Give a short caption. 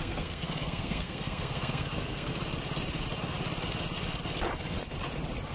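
Motorcycle engine running steadily while the bike is ridden along a sandy dirt track, heard from the rider's position with a steady hiss of wind and road noise over the engine hum.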